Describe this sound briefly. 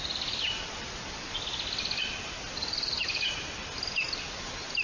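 Many short, high-pitched bird chirps, each dropping quickly in pitch, repeated irregularly over a steady background hiss.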